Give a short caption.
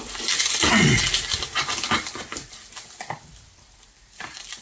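Hacking and tearing at heavily taped plastic and cardboard packaging with a blunt knife.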